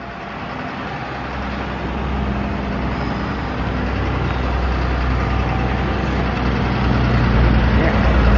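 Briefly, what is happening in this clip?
Road traffic.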